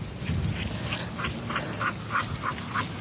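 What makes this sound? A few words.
dog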